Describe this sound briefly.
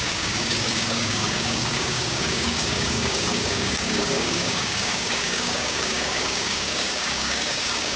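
Steady rush of falling water, an even hiss that doesn't let up, with a few small sharp clicks over it.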